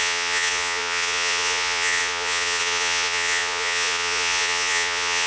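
Angle grinder running under load, its disc grinding down a lumpy weld bead on a welded motorcycle sissy bar: a steady motor whine over a rasping hiss of disc on metal that swells and eases as the pressure changes.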